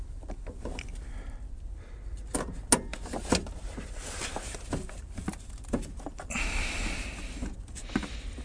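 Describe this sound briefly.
Gloved hands fitting an LED headlight bulb into the back of a headlight housing: scattered plastic clicks and knocks, with a couple of short rustling scrapes.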